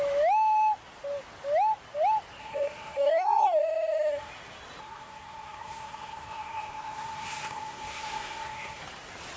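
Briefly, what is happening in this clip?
Punai walik jawa, a green pigeon, calling.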